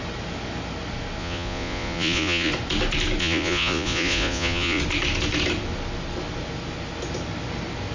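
Typing on a computer keyboard: a quick run of keystrokes starting about two seconds in and stopping about six seconds in, followed by a single faint click about seven seconds in.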